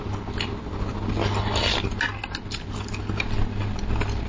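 Instant noodles slurped from a bowl of soup, with a longer slurp about one and a half seconds in. Around it are chewing and many short clinks of metal spoons and forks against ceramic bowls.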